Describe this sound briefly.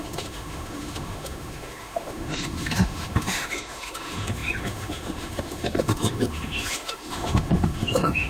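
Metal parts of a Robin EC10 two-stroke engine being handled during disassembly: scattered clinks and knocks of metal on metal and on the work mat.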